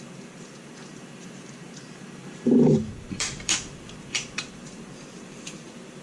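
A dull thump about two and a half seconds in, then a handful of sharp metallic clicks as small screws and bolts are handled and fitted by hand into a metal plate.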